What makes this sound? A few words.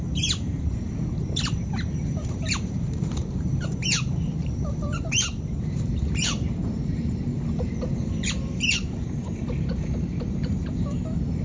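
monkey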